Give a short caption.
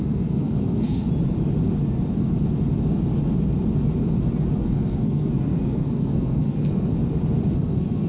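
Steady, low cabin roar inside an Airbus A330 in flight, from its engines and the air rushing past, heard at a window seat beside the wing.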